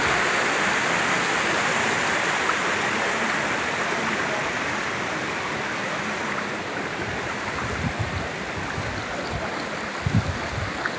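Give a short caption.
Water rushing over a small cascade and running along a shallow stream channel.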